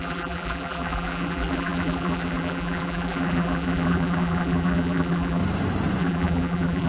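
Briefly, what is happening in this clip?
Kubota DC70 combine harvester's diesel engine running steadily under load while it cuts and threshes rice, a continuous low drone with the clatter of the machine's working parts.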